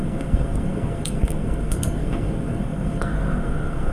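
Several faint, sharp computer mouse clicks, spaced irregularly, one of them opening a right-click menu.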